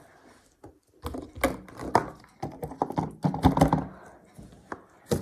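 Plastic and silicone fidget toys being handled on a wooden table: irregular clicks, taps and sticky crackles, starting about a second in.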